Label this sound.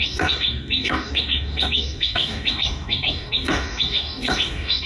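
knife chopping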